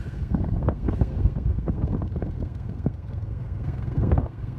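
Wind buffeting the microphone over the low rumble of a moving vehicle, with irregular bumps and gusts.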